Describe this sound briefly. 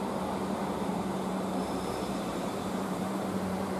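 South Western Railway Desiro electric multiple unit braking to a stop at the platform: the traction motors' whine falls in pitch as it slows, over a steady electrical hum.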